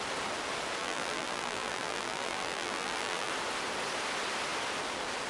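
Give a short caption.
Freefall wind rushing over the camera flyer's microphone.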